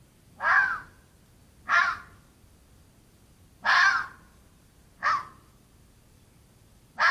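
Red fox calling: five short, harsh calls spaced one to two seconds apart.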